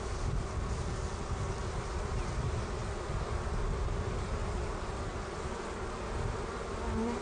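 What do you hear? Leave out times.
A swarm of honeybees buzzing steadily as they fly about and move into a nucleus hive. An uneven low rumble swells and fades several times underneath.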